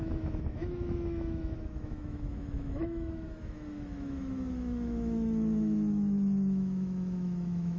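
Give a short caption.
Sportbike engine heard onboard at speed on a race track.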